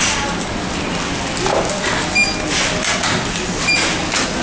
Soundscapes > Indoors
GM Supermarket France
Recording of a supermarket in south of France, close to the cashier with a Zoom H5.
Cashier, Supermarket, Beep, France